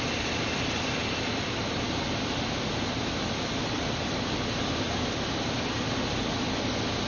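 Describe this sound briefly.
Dough divider and inclined dough conveyor running together: a steady machine noise with a low hum beneath it, unchanging throughout.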